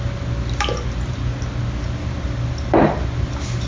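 Olive oil poured from a glass bottle into a steel mixing bowl, dripping faintly, then one sharp knock about three seconds in.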